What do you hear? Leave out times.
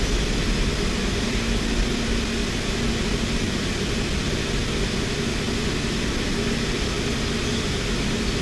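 Electric fan running: a steady hum with an even airy hiss.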